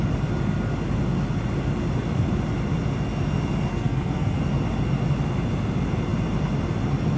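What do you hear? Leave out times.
Steady low engine drone of fire apparatus idling at the scene, even and unbroken throughout.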